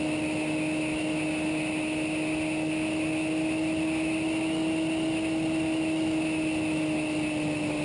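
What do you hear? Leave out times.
Motorcycle engine running steadily on the road.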